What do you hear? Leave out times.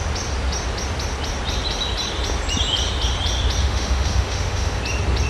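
Woodland birds calling and singing: short chirps and whistles, with a fast, high, ticking trill repeating through much of it, over a steady low rumble.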